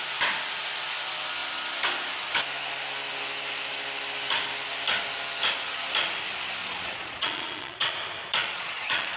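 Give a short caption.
Corded electric drill boring into a wall, a steady grinding noise.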